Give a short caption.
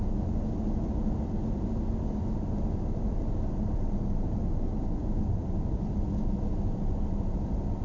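Inside a car while driving: a steady low rumble of engine and road noise.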